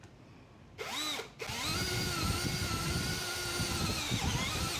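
Aneerpower BL-5120 cordless brushless hammer drill cutting into oiled steel plate with a step drill bit. It starts about a second in, stops briefly, then runs steadily with a high motor whine.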